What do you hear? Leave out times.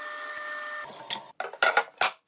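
Steel router-bit shanks clicking and knocking as they are dropped into the holes of a wooden storage-drawer insert.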